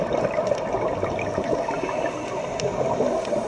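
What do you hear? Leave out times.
Underwater noise heard through a camera's waterproof housing on a scuba dive: a steady, muffled rush of water.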